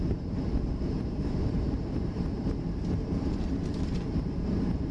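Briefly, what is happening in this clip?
Steady low rumble inside the cabin of a Boeing 737 airliner as it taxis on the ground, with a few faint clicks.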